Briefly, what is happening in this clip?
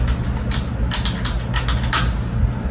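Typing on a computer keyboard in irregular runs of keystrokes with pauses between, over a steady low hum.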